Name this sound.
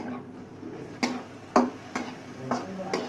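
spatula and pan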